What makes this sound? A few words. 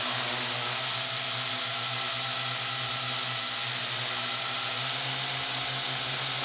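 quadcopter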